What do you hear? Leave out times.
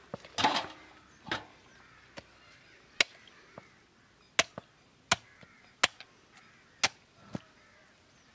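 A knife and a meat cleaver chopping through a whole country chicken on a wooden board: a dozen or so sharp knocks, irregularly spaced.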